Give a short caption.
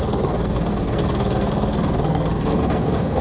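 An engine running steadily with a low drone, heard from on board.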